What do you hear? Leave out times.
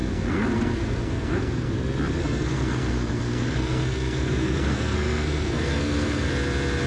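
Motocross motorcycle engines running and revving.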